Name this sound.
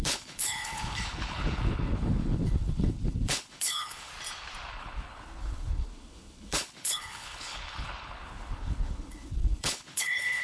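rifle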